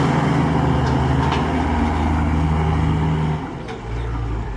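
Mahindra XP 475 tractor's diesel engine running under load as it pulls a loaded trolley free of a muddy rut. About three and a half seconds in, the engine note drops and shifts lower, then steadies.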